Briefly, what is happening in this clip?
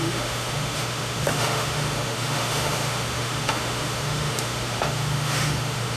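Japchae of glass noodles and vegetables sizzling as it is stir-fried in a frying pan, with a wooden spatula knocking and scraping against the pan now and then.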